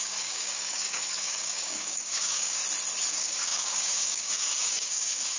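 Onion, capsicum and grated tomato sizzling in butter in an iron kadai, a steady hiss, with a metal spatula scraping and tapping the pan a few times as the mix is stirred.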